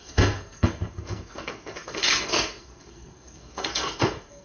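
Knocks and clatter from a lower kitchen cabinet being opened and searched: a sharp knock about half a second in, the loudest, a lighter one just after, some rattling of things being moved about two seconds in, and another knock near the end.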